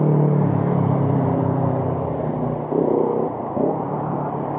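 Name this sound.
road traffic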